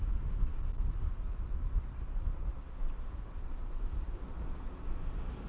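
VW Golf 4 Cabrio's 174 PS naturally aspirated 2.8-litre VR6 engine running while the car cruises, heard from inside the cabin: a steady low rumble mixed with road and wind noise.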